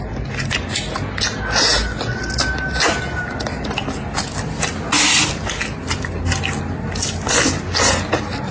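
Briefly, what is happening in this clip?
Close-miked eating with chopsticks: chewing and lip-smacking on mouthfuls of rice and pork belly, with loud slurps of food from the bowl's rim and irregular sharp clicks.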